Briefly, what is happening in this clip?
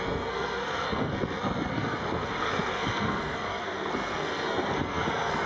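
Steady rumble of heavy quarry machinery at work: a mobile rock crusher and the diesel engines of wheel loaders and dump trucks, with wind buffeting the microphone.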